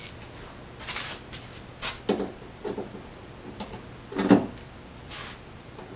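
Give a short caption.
Hand work at a Jeep Wrangler's taillight: irregular clicks, small knocks and scrapes of a screwdriver and the plastic taillight housing as the taillight is refitted.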